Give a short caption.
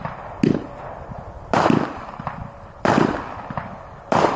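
Celtic Fireworks "Sunset Lights" multi-shot firework firing shot after shot.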